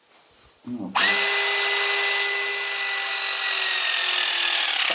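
Hydraulic crimping tool's motor pump running for about four seconds as it presses a cable lug, its whine sagging slightly in pitch under load before cutting off sharply.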